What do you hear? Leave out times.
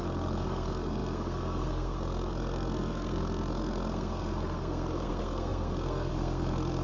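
A steady low engine drone.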